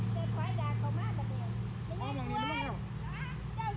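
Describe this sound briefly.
A small dump truck's engine running as the truck drives off.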